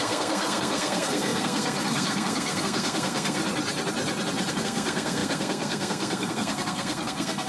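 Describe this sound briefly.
Toy trains running on plastic track.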